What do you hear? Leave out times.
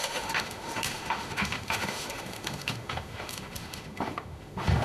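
Light clicks and clinks of small hard objects being handled, scattered irregularly over a low steady hum.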